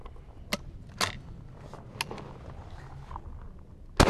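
A few sharp metallic clicks as the Rock Island Tradition 20 gauge single-shot break-action shotgun is closed and readied, then one very loud 20 gauge shot about four seconds in, ringing on afterwards.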